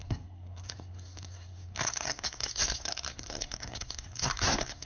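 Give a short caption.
A trading-card pack's foil wrapper being torn open and crinkled by hand.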